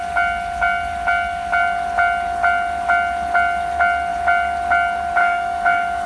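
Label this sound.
level crossing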